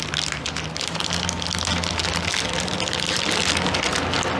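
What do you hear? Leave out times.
Clear plastic packaging bags crinkling and rustling as they are handled and opened.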